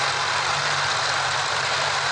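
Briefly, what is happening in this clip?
Vintage tractor engines running steadily as they plough.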